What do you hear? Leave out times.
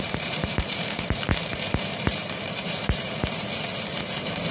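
Stick (MMA) welding arc from a 4 mm LB-52U low-hydrogen electrode on a MultiPro VRD MMA 400 inverter welder, crackling and sizzling with dense sharp pops.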